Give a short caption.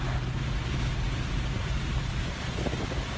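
2000 Ford Mustang GT's 4.6-litre V8 exhaust, fitted with Thrush welded mufflers, heard from inside the cabin with the windows down while cruising at about 1900 rpm. It gives a steady low drone that is not too bad, over road and wind noise.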